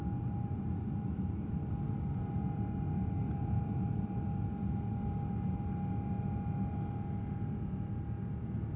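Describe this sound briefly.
Boeing 777-300ER's GE90 engines at takeoff thrust heard from inside the cabin.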